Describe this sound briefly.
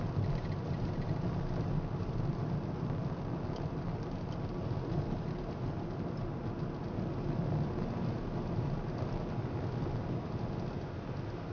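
Steady road and engine noise heard from inside a moving car, mostly a low rumble.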